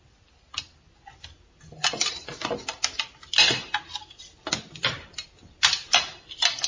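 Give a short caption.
Plastic and metal parts of a ring light and its tripod stand clicking and rattling as they are handled and fitted together, in short clusters of clicks with quiet gaps between.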